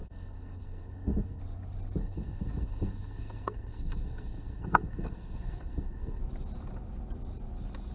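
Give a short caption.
Engine and road noise inside a moving vehicle on a woodland road: a steady low hum with scattered knocks and rattles.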